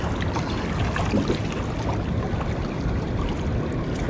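Steady wash of calm sea water lapping against the rocks of a breakwater, with a brief faint tone about one and a half seconds in.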